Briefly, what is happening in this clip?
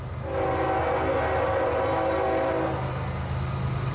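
Diesel freight locomotive's air horn sounding a series of blasts for the grade crossing, the chord breaking between blasts.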